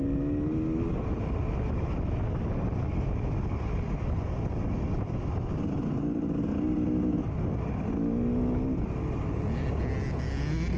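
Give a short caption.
Dirt bike engine riding a woods single-track trail, its pitch rising and falling over and over as the throttle opens and closes.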